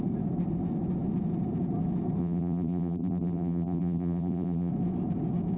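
Cabin noise of a Boeing 747-8 in cruise: a steady roar of airflow and its GEnx-2B engines, with a faint steady hum above it.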